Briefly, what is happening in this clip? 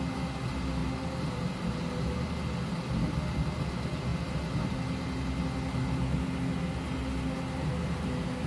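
Flashforge 3D printer running a print.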